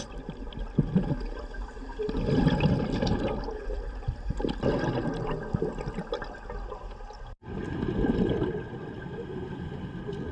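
A scuba diver's regulator breathing and exhaled bubbles rushing past an underwater camera, in surges every couple of seconds. A brief sudden break in the sound comes about two-thirds of the way through.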